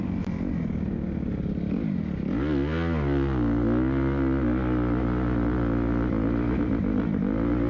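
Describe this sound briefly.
Dirt bike engine heard from the rider's helmet, running hard and revving up and down as the bike rides over rough track.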